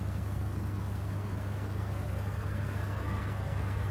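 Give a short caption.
A steady low hum.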